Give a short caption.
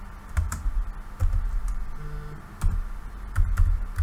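Typing on a computer keyboard: irregular runs of keystrokes with short pauses between them, over a faint steady hum.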